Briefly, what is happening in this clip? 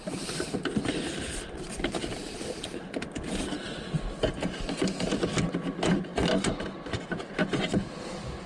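Plastic interior trim panels being handled and pushed back into a Volvo V70's centre console: irregular rustling with many plastic clicks and knocks, and several sharper snaps as pieces seat.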